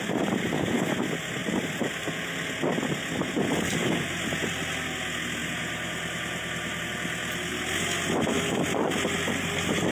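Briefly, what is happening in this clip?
Zettelmeyer ZL 1001 wheel loader's diesel engine running steadily while it works a silage grab, its pitch shifting now and then.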